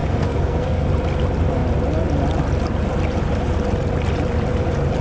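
A fishing boat's engine running steadily with a constant hum, under the wash of water rushing and splashing along the hull.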